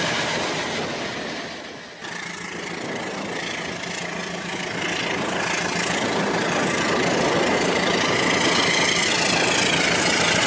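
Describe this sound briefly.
Rail King toy train running along its plastic track.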